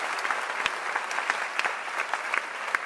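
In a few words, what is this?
applause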